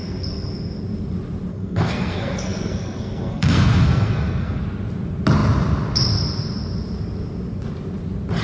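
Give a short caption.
Basketball bouncing on a hardwood gym floor.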